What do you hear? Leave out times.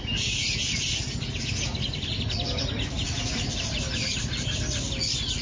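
Caged kapas tembak songbird singing its rapid-fire 'tembakan' burst: a long run of very fast repeated high notes, with other songbirds warbling alongside and a steady low market rumble underneath.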